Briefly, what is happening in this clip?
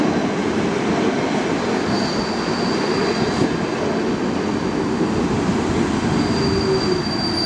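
Saltsjöbanan electric commuter train coming into a station.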